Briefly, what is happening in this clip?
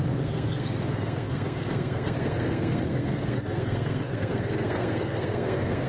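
Motorcycle engine running with road and traffic noise, heard from the rider's own bike as it moves slowly through heavy city traffic. A steady low rumble throughout.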